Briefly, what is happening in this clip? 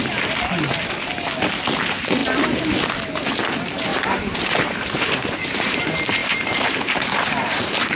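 Irregular footsteps of a person walking, with faint voices talking in the background.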